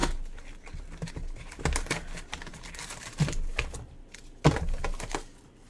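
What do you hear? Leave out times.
Foil trading-card pack wrappers being torn open and crinkled by gloved hands, with scattered sharp knocks and taps as packs and cards are handled on the table.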